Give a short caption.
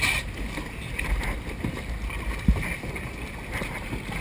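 Choppy water sloshing and slapping against the side of a boat lying still.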